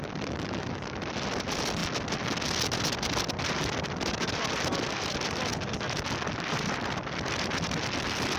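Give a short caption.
Strong wind buffeting the microphone in gusts, with surf breaking and washing up a sandy shore beneath it.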